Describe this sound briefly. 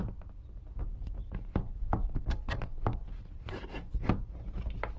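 A metal L-shaped roof pin scraping and clicking against the hard resin roof panels of a plastic storage shed as it is worked through the panel holes, with many irregular knocks and rubs of plastic.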